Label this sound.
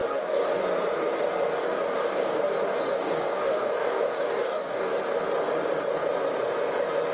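RC truck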